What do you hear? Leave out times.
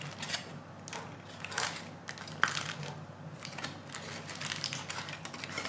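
Aluminium foil crinkling and rustling in irregular bursts as it is unwrapped by hand from a cooked meat roll.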